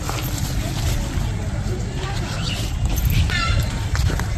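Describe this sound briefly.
Outdoor garden ambience.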